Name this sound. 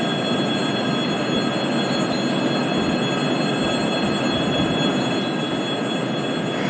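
train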